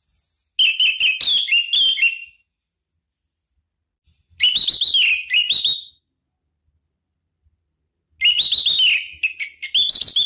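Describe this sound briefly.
Orange-headed thrush singing.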